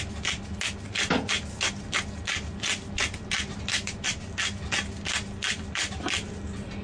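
Handheld pepper grinder being twisted over a steak, a dry crunching stroke about three times a second as black peppercorns are ground, stopping shortly before the end.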